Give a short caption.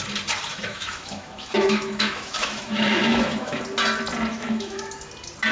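Water running from a tap into a sink and a large stainless steel cooking pot as the pot is rinsed, with a few metallic knocks of the pot against the sink.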